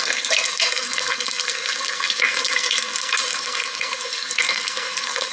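Thick ragù sauce simmering in an electric auto-stirring pan, spitting and crackling with many irregular sharp pops over a steady hiss, with a faint continuous hum under it.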